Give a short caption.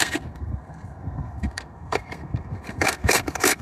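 A 75-round drum magazine being fitted into the magazine well of a Century Arms RAS47 AK-pattern pistol: scattered handling clicks and knocks.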